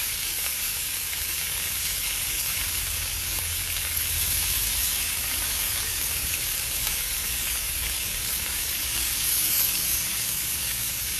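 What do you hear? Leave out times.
Whole galunggong (round scad) sizzling steadily on a hot grill pan as more fish are laid on.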